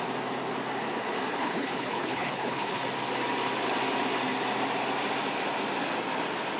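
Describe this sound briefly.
Large diesel coach bus engine running steadily with a low hum.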